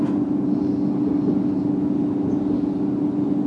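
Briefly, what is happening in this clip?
Moving electric train heard from inside the carriage.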